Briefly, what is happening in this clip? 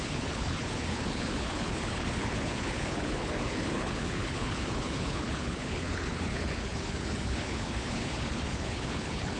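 Steady city street traffic: the rush of passing cars and buses.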